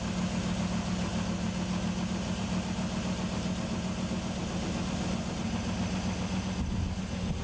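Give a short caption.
1994 Camaro Z28's LT1 5.7-litre V8 idling steadily, with its headers still loose and leaking exhaust.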